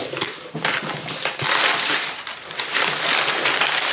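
Crumpled brown kraft packing paper crinkling and rustling as it is pulled out of a cardboard shipping box, a continuous crackle with many sharp crinkles.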